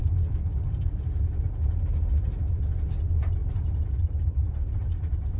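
Steady low rumble of a Nissan NV200 van driving slowly on a gravel dirt road, heard inside the cab: engine and tyre noise, with a couple of faint clicks.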